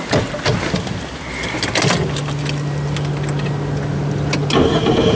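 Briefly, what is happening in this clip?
Clicks, knocks and rattles from a 2010 Chevrolet Epica's steering column being adjusted by hand. The mechanical height-adjust lever releases with a sharp clack and the wheel rattles as it is moved up and down.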